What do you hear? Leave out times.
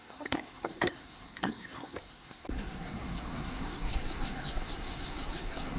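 A Siberian tiger lapping water.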